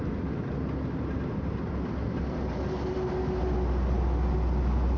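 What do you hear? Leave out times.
Truck's diesel engine running and road noise heard inside the cab while driving at speed.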